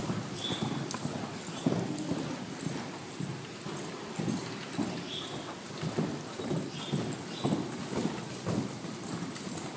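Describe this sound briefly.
A horse cantering on soft sand arena footing, its hoofbeats coming in a steady rhythm.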